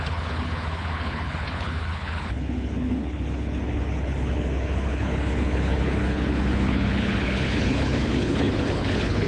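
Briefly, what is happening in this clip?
A Kubota tractor's engine runs steadily under load, pulling a Claas Variant 465 RC round baler that is picking up and rolling hay, with the baler's machinery clattering along with the low engine hum.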